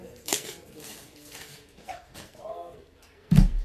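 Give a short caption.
Plastic trading-card pack wrappers crinkling and tearing as packs are handled and opened, with sharp clicks.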